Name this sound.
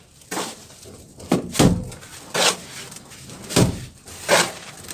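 mortar plastering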